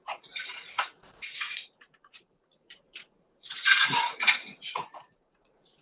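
Laptop being handled and typed on: irregular clattering, rustling noises and scattered key clicks, in two spells, the louder starting about three and a half seconds in.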